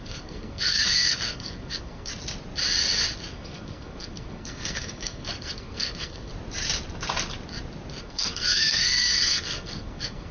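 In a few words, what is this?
robot motor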